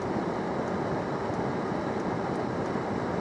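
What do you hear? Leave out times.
Steady hum and rush inside a car's cabin while it sits with the engine running.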